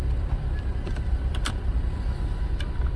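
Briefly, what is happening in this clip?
Car driving, heard from inside the cabin: a steady low rumble of engine and road.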